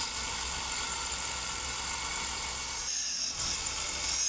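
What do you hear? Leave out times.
Belt-driven wood lathe running while a hand-held flat chisel cuts a spinning wooden spindle. A steady, high-pitched scraping hiss from the cut sits over the low hum of the motor.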